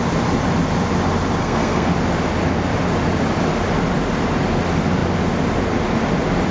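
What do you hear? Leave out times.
Two loud, high-pitched whistle blasts.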